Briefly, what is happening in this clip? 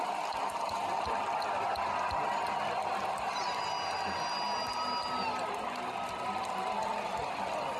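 Baseball stadium crowd cheering and chattering, a steady wash of many voices, with a few longer held shouts rising above it.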